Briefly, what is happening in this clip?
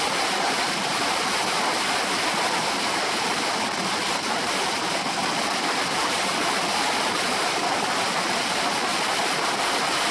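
Steady wind rushing over a shoulder-mounted camera's microphone on a Honda PCX 125 scooter moving at road speed. It is an even rushing noise with no engine note standing out.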